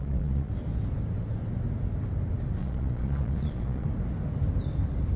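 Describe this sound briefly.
Steady low rumble of a moving vehicle.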